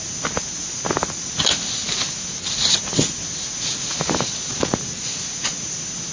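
Scattered light clicks and taps from a Samsung Galaxy Golden flip phone being handled and set down on a table, with one sharp click about a second in, over a faint steady hiss.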